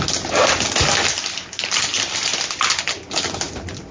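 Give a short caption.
Plastic packaging of a diamond painting kit crinkling and rustling as it is handled and opened.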